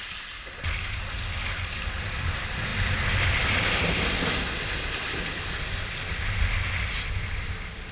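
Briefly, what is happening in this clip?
Wind buffeting the microphone over choppy water slapping against a kayak hull.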